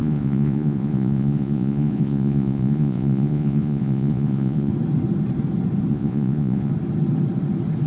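Steady cabin noise inside a Boeing 777-200 on final approach, heard from a window seat over the wing: a deep, even drone of engines and airflow with a faint steady tone above it.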